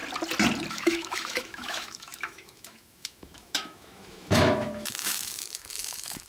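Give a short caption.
Scattered metal knocks and clanks around a steel oil-quench bucket.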